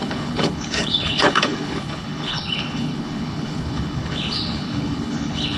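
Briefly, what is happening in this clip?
Hard plastic clicks and knocks as the headlight retaining rods of a 2003 GMC Sierra are pulled and the headlight assembly is worked loose from its mount.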